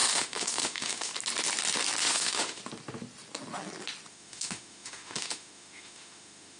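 Foil wrapper of a Match Attax trading-card booster pack being torn open and crinkled for about three seconds, then a few separate light clicks and taps.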